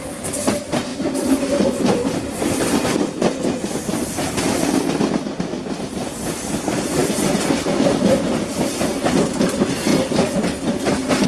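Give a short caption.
Mafersa-built CPTM Série 1700 electric train passing close by, its wheels clattering over the rail joints with a steady tone running through the noise.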